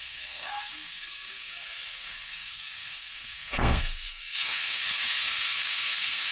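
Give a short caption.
Aluminium stovetop pressure cooker letting off steam through its whistle weight.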